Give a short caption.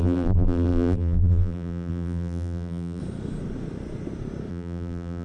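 Honda ADV 160 scooter's single-cylinder engine running under way, with wind buffeting the microphone.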